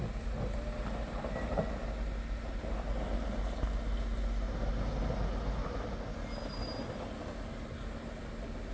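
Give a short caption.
Light truck's diesel engine running under load as the truck, after bottoming out in deep mud ruts, drives on through them.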